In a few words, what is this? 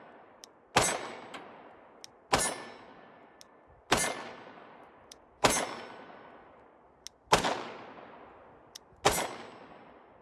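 pistol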